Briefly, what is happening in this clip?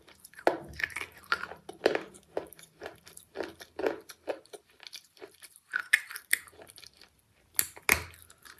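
Close-up mouth sounds of a person biting and chewing a soft, glossy jelly-like food.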